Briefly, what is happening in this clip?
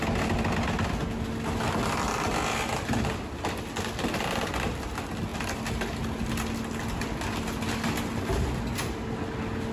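Mack rear-loader garbage truck running with a steady hum while demolition debris is thrown into its Leach hopper and packed. Wood planks, boxes and bags clatter, knock and crack as they land and are crushed, with several louder bursts of clatter through the stretch.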